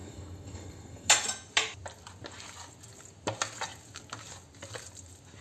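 A steel spoon clinks twice against a bowl about a second in as chili powder is added, then a hand mixes marinated fish pieces in a ceramic dish with small knocks and rubbing.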